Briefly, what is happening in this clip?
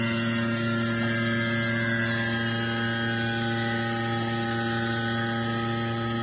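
Electric vacuum pump of a pail milking machine running with a steady hum.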